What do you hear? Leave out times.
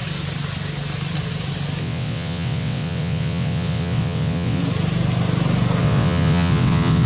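A motor vehicle passing by.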